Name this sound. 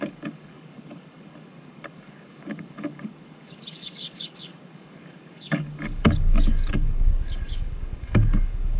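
wind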